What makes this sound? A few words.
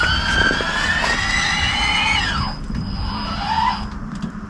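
motor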